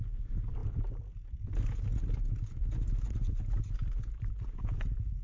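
Mountain bike riding fast down a dirt forest trail: a steady low rumble of wind and tyres on the camera microphone, with the bike's chain and frame clattering over bumps. The rattle briefly drops away twice.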